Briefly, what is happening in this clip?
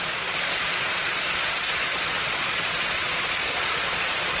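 Sliced white potatoes and onions frying in olive oil in an electric skillet: a steady sizzle with scattered small crackles.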